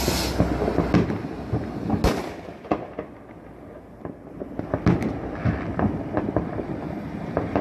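Fireworks going off across the city: scattered bangs and pops, the loudest about two seconds in, with a short lull in the middle.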